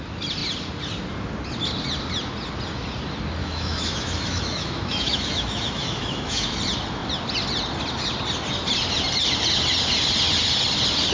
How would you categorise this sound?
Soundscapes > Urban